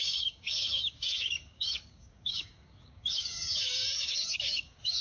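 Newborn rhesus macaque screaming: a series of shrill, high-pitched cries, several short ones and then one long drawn-out scream about three seconds in.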